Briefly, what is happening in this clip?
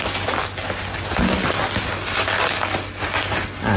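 Bubble wrap and a clear plastic bag crinkling and rustling as they are pulled off by hand, with sharp crackles now and then.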